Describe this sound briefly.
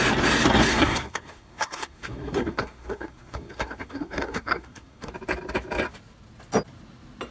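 A shop power tool running on metal for long stretches with two short pauses.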